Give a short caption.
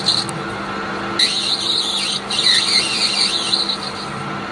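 Mini lathe motor running steadily with a constant hum.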